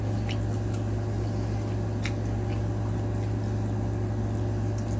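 A plastic fork twirling and scooping chow mein noodles on a plate, with a few faint clicks and soft squishes, and a forkful of noodles taken into the mouth near the end. A steady low hum runs underneath.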